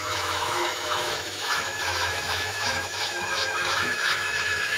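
Small battery-powered handheld facial device running with a faint steady whir while held against the face, with soft, even rubbing ticks through the middle.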